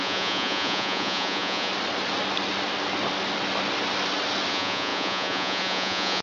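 Steady rushing hiss with a faint low hum from a running CNC glass-cutting machine, cutting off abruptly near the end.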